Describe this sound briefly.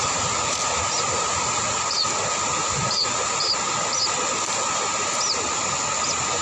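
Steady, even drone of insects, with about a dozen short, high chirps scattered through it.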